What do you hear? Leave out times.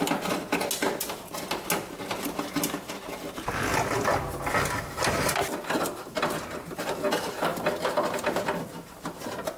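Handling noise from a wire being pushed through a rubber firewall grommet.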